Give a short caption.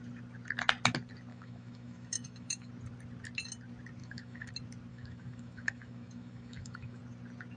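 A cat chewing dry kibble from a glass saucer.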